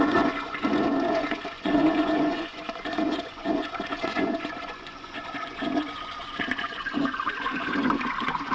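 A toilet flushing: a steady rush of water that starts suddenly a moment in and keeps going.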